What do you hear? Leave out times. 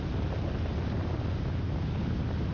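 Harley-Davidson XL1200R Sportster's V-twin running steadily at expressway speed, mixed with heavy wind rushing over the microphone.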